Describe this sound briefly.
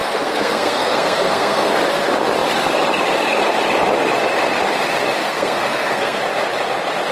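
Loud, steady rushing noise of a pilot boat underway close alongside a large ship: the boat's engines running, with water rushing past the hulls and wind on the microphone.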